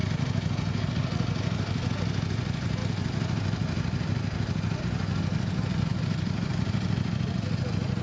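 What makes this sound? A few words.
motorcycle engine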